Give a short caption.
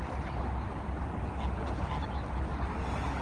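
Steady outdoor background noise: a continuous low rumble under an even hiss, with no distinct calls or knocks.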